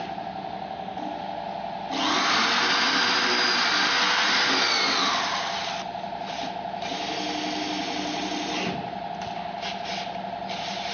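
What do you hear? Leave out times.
Cordless drill-driver driving screws into a white wooden panel in several runs.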